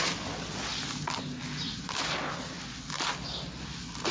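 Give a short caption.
Dry brown dirt clumps crumbling and falling onto a heap of loose soil.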